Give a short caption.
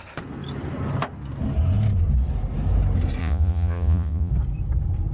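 Volkswagen Kombi van heard from inside the cab as it drives off: a couple of sharp clicks.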